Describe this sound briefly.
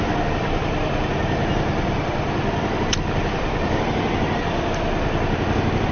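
Steady din of dense city traffic heard from a motorcycle crawling through a jammed roundabout, with engines running close on every side.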